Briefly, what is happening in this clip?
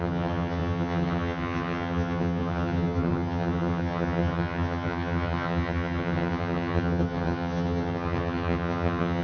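Paramotor engine and propeller running steadily in flight, the pitch wavering slightly up and down with the throttle.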